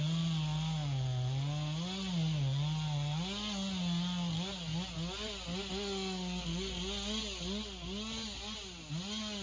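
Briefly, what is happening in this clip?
Stihl two-stroke chainsaw running at high revs, its pitch wavering up and down as it cuts through timber.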